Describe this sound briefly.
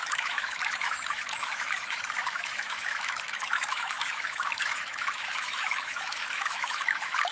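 A thin stream of water pouring steadily from a miniature water tanker's small spout and trickling, splashing into a shallow muddy puddle.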